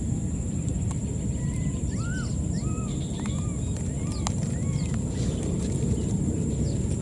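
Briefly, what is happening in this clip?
Outdoor ambience.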